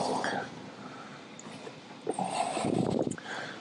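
Metal parts of a Model T brake drum and drive plate scraping and knocking as the assembly is set down onto a main shaft. There is a short scrape at the start, then a louder rough grating sound of about a second a little past halfway, and a few light clicks.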